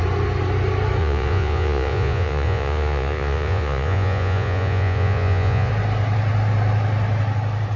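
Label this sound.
motor grader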